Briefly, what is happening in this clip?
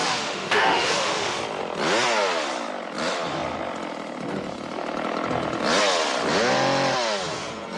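Gasoline chainsaw running and revved up and down over and over, its pitch swinging up and falling back in quick arcs.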